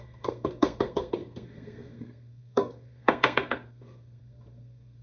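Sharp taps in quick runs: about seven in a second, then a single tap and a few more fast taps shortly after.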